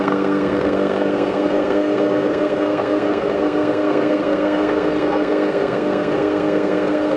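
Portable fire pump's petrol engine running steadily at a constant speed, with an even, unchanging hum.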